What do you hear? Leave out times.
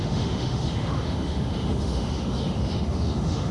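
Outdoor ambience of a quiet suburban park.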